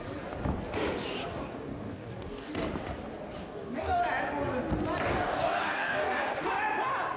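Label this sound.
kickboxing fight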